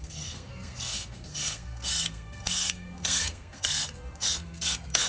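Cordless drill driving a screw into a plastic motorcycle fender extension, the drill run in repeated short bursts.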